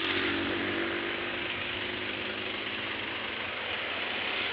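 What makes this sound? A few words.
engine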